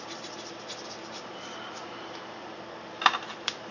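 Salt-substitute shaker shaken over a dish, giving faint scattered ticks and scratches, then two sharp clicks about half a second apart a little after three seconds in.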